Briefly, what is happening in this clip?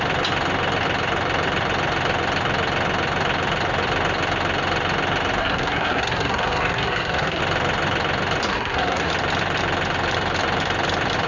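John Deere utility tractor's diesel engine idling steadily.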